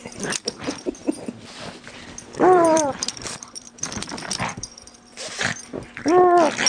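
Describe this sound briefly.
A pug mauling a plush toy: rustling and scuffling of the toy against the couch.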